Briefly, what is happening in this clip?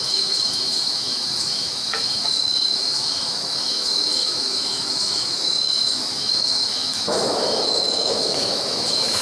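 Steady chorus of singing insects, a high pulsing trill that carries on evenly throughout.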